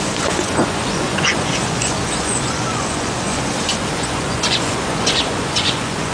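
A cat chewing a piece of food, heard as a scattering of short, sharp clicks and smacks at irregular intervals.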